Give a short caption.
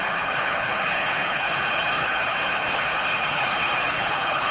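Boeing C-17 Globemaster III's four Pratt & Whitney F117 turbofan engines running as the aircraft taxis: a steady jet whine of several high tones over a broad rush.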